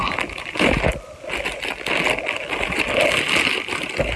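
Plastic poly mailer bag crinkling and rustling as hands work it open, with one louder, sharp rustle about a second in.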